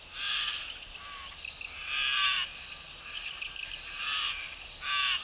Soundscapes > Nature
Tinamou bird Peruvian Amazon jungle sound
undulated tinamou in the Peruvian amazon
bird, jungle